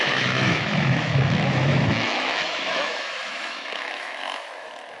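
Motocross dirt bike engine running hard, loudest in the first couple of seconds, then fading away.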